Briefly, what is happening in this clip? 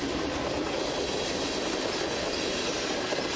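Freight train of covered hoppers and tank cars rolling past close by, a loud, steady rumble of steel wheels on the rails with clacking over the rail joints.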